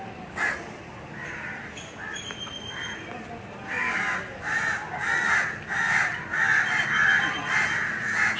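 Harsh, rough bird calls in a rapid series, about two or three a second, starting about three and a half seconds in, with a faint high whistle a little before.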